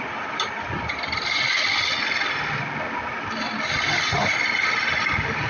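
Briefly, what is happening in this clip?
Hand chisel cutting a wooden baluster spinning on a lathe, a scraping hiss of cutting that swells in several passes over the lathe's running noise.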